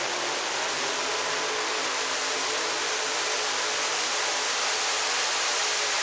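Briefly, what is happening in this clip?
Super modified four-wheel-drive pulling truck's engine running flat out and loud as the truck drags the weight-transfer sled down the track, steady throughout.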